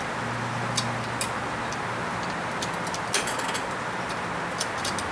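Scattered small clicks and ticks as the clamp of a rear bike luggage rack is hand-tightened onto the seat post, the sharpest click about three seconds in, over a faint steady hiss.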